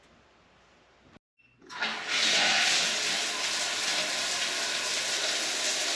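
Shower running: water from a wall showerhead rushes onto the tiles, starting with a surge about two seconds in and then going on steadily.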